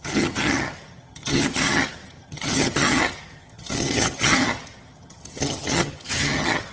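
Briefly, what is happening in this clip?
Kitchen knife chopping an onion on a cutting board.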